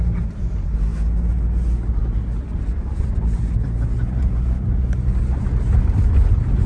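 A 2021 Ford Bronco First Edition driving steadily through snow in four-wheel drive, heard from inside the cab: a continuous low rumble of the engine and drivetrain.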